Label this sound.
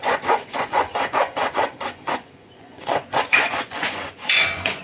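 knife cutting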